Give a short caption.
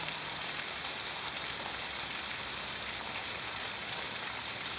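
Steady rain falling on foliage and a roof, with water running off the roof edge.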